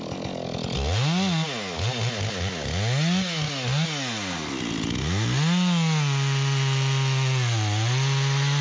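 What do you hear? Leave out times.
Two-stroke Stihl chainsaw bucking a pine log.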